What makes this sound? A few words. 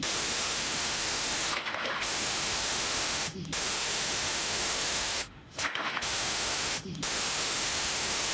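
static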